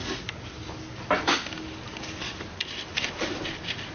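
Scattered light clicks and knocks in a small room, the loudest a sharp knock about one and a half seconds in.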